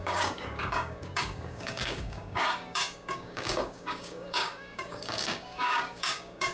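Chef's knife on a plastic cutting board as peeled garlic cloves are pressed and crushed under the flat of the blade: a quick, uneven series of sharp knocks.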